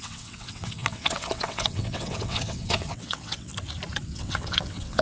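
A wet, yogurt-based masala paste being mixed by hand in a bowl: irregular soft squelches and small clicks.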